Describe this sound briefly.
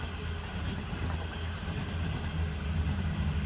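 A white high-speed electric multiple-unit train passing, with rhythmic wheel clatter and steady tones.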